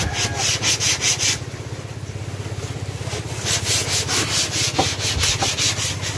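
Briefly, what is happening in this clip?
Hand sanding of a wooden boat's plywood hull with sandpaper.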